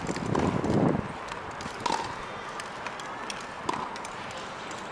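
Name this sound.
tennis ball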